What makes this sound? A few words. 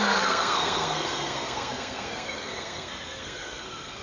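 motor whine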